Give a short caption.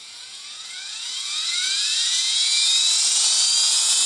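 T-Rex RC helicopter spooling up.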